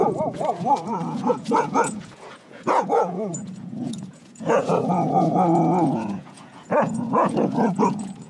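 Dogs vocalising in rough play: barks and wavering calls that rise and fall in pitch, in several bouts with short pauses between them.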